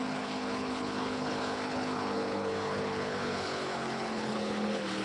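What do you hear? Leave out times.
Square-body pickup truck's engine revving hard under load while pulling a sled down the track.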